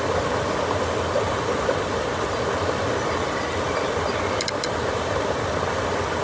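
Steady outdoor background noise, a low rumble with hiss, like distant traffic, with two short sharp clicks about four and a half seconds in.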